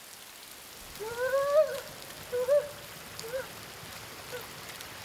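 A steady hiss throughout, with a voice giving a few short calls about a second in, each one shorter and fainter than the last.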